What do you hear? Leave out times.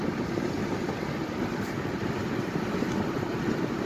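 A car driving at road speed: a steady rumble of tyre and engine noise, with uneven wind buffeting on the microphone.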